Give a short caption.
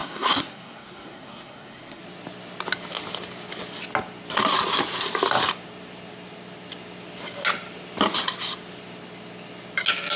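Unboxing handling sounds: plastic parts and tubing lifted out of a cardboard box and set down on a stone countertop, with scattered rustling and scraping of cardboard and a few sharp plastic clicks and knocks.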